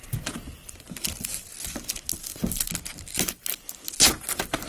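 Hands pulling and prying at a cardboard toy box, with rustling and scattered clicks and one sharp, loud snap a little over three and a half seconds in.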